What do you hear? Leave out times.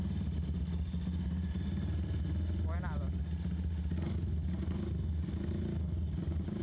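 Honda Tiger's single-cylinder four-stroke engine idling steadily in neutral, loud and even with no revving.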